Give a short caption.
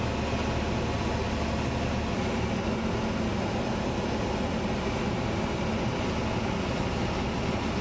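Engine and propeller of a single-engine light aircraft heard inside the cabin, a loud steady drone.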